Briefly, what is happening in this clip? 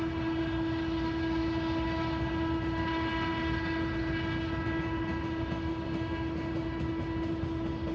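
Long, heavy freight train rolling past on a curve, the cars giving a steady high-pitched squeal throughout. Under it.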